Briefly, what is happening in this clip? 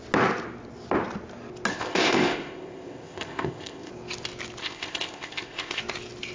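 Bakery kitchen work: irregular knocks and clatters of utensils, pans and trays on hard surfaces.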